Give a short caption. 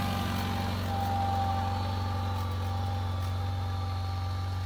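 1950 Farmall Cub tractor's four-cylinder engine running steadily under light load as it pulls plow shanks through tilled soil, making up rows.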